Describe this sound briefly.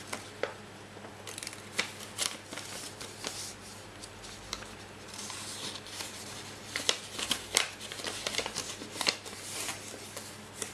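A sheet of paper being folded and creased by hand into a paper boat: irregular rustling and crinkling, with sharper crackles as folds are pressed flat.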